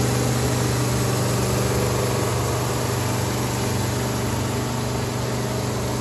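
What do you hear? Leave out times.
PP/PE film recycling and pelletizing line running: a steady, loud machinery hum from its electric motors over a constant mechanical noise.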